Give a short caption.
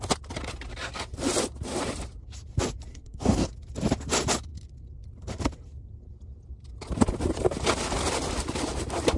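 Packaging being torn open by hand: a plastic mailer bag ripping and crinkling in short sharp bursts.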